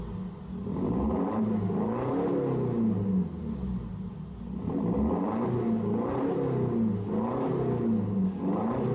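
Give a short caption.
A 2015 Ford Everest turbodiesel with an aftermarket turbo-back exhaust and air intake, revved repeatedly while standing still.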